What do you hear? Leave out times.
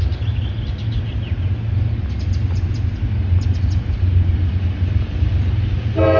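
A low, steady rumble as CSX diesel freight locomotives approach.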